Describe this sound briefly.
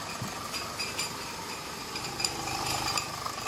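Mamod toy steam roller running fast under steam across a tiled floor: clattering and clinking from its small steam engine and metal rollers. Behind it runs the steady noise of a kitchen extractor fan.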